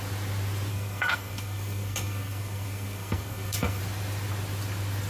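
A handful of light clicks and taps as raw chicken wings are mixed by hand with seasoning in a small bowl, over a steady low hum.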